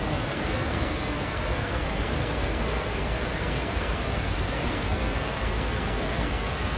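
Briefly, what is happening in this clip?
Steady, even rushing noise with a low rumble beneath it, unchanging throughout and with no voices.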